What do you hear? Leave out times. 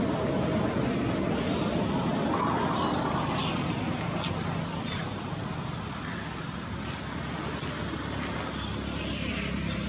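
Steady outdoor background rumble, like distant road traffic, with a few faint short high chirps scattered through it.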